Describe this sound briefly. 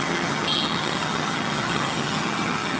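Steady road traffic noise.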